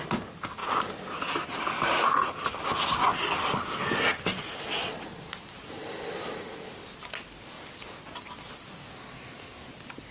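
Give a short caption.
Handling noise as a folding Japanese saw is lifted out of its foam-lined box and opened.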